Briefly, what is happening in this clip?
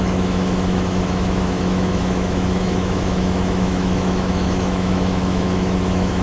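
Steady hum of a small electric motor or appliance running, a constant low drone with overtones at an even level.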